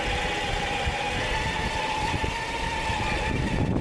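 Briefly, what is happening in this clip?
Ride-on 12.5-inch gauge Köf shunting locomotive's diesel engine running while hauling loaded freight wagons.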